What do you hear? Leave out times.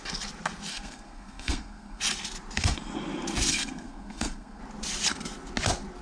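Cardboard trading cards being thumbed through one at a time.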